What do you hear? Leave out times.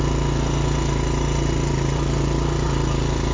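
ATV engine running steadily at a near-constant speed for the whole stretch, with only small shifts in pitch.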